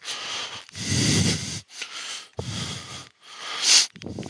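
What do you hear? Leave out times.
A man breathing heavily and audibly, about seven breaths in quick succession, some louder than others.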